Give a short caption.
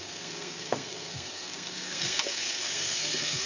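Minced shallots and garlic, later with diced tomato, frying in butter in a pot, sizzling steadily while a slotted spatula stirs and scrapes, with frequent sharp clicks of the spatula against the pot.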